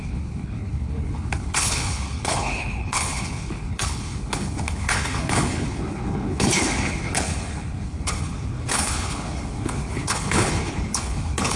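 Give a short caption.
Sepak takraw balls being kicked and bouncing on the court.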